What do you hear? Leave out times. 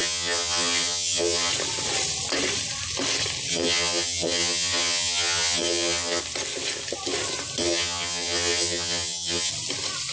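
Small kalampay crabs sizzling as they stir-fry in a steel wok, with a metal ladle clicking and scraping against the pan as it turns them.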